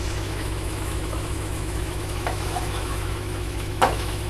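Cauliflower and pea kurma simmering in a non-stick frying pan over a steady low hum. About four seconds in, a wooden spatula stirs it and knocks once sharply against the pan.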